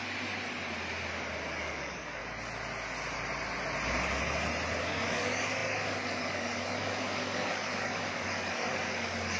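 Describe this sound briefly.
Ensign YX657 wheel loader's Cummins diesel engine running and working, its note rising and falling as the loader drives and loads.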